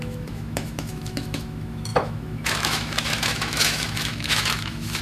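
Parchment paper rustling and crinkling as a sheet is handled and laid flat over dough, starting about halfway in, with a single soft knock just before. A low steady hum runs underneath.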